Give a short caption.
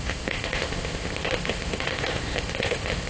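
Long fingernails tapping and scratching on a hard black Saint Laurent case.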